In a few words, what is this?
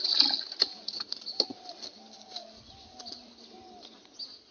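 fish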